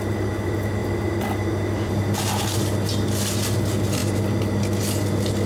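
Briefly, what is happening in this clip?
Dried bay leaves rustling and crackling in short bursts as a hand rummages through them in a plastic tub, with a few light clicks. A steady low hum runs underneath.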